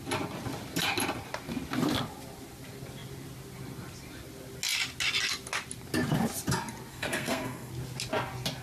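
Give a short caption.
Metal clinks and clanks from the steel wire guard of a small exhaust fan and its nuts and bolts being worked with pliers, coming in scattered bunches of sharp clicks.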